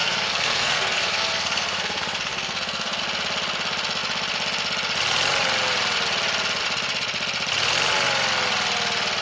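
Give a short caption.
Walk-behind lawnmower engine running with hydrogen-oxygen (HHO) gas from an electrolysis generator fed into its air intake as a gasoline booster.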